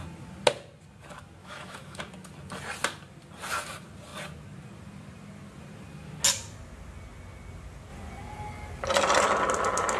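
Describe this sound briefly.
Marbles clicking on a wooden marble run track with scattered single clacks.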